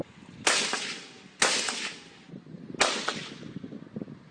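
AK-47 rifle fired in single shots: three loud shots over about two seconds, each trailing off in a long echo, then a fainter sharp crack near the end.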